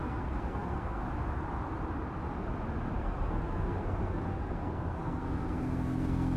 Motorway Bridge, Athens, Greece - Pedestrian Bridge over Motorway
Standing in the centre of the motorway pedestrian bridge, inbetween the two directions of travel directly below, at evening rush hour. Heavy traffic in one direction (out of Athens) and lighter traffic in the other (towards Athens). DPA4060 to Tascam HDP-1.